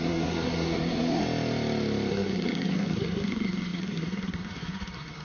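EcoFlow dual-fuel portable generator's engine, running on LPG cooking gas, shutting down on command. It runs steadily for under two seconds, then its pitch falls as it winds down and fades out over the next few seconds.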